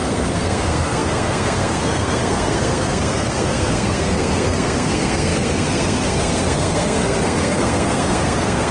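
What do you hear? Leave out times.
A steady, loud rushing noise with no clear pattern or single events in it.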